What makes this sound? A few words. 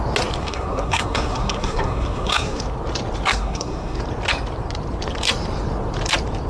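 knife whittling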